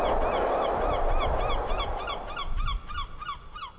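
Birds calling in short repeated notes, each bending in pitch, a few a second and coming thicker in the second half, over a low rumbling haze that fades away.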